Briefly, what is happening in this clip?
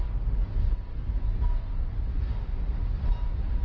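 Freight train boxcars rolling past at close range: a steady low rumble of wheels on rail.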